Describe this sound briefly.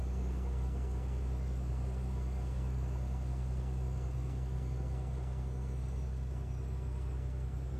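Semi truck's engine heard from inside the cab.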